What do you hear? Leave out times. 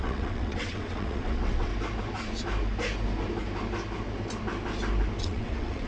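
Metal kebab skewers clicking and scraping against a stainless-steel grill rack as they are set in place, a scatter of short sharp clicks over a steady low hum.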